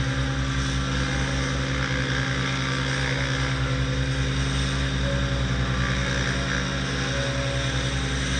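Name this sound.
road roller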